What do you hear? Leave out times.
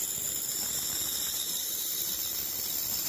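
Pégas fine-cut band saw running, its narrow blade sawing a thin slice off a block of wood.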